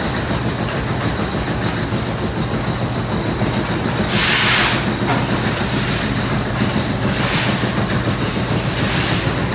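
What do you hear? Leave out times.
Gristmill machinery running while grinding corn: a steady rumble with a fast, even clatter from the turning drive and millstone.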